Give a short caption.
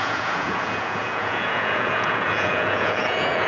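Airliner jet engines.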